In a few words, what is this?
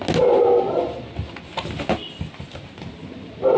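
cat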